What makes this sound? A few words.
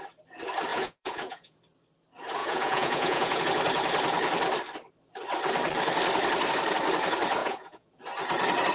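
sewing machine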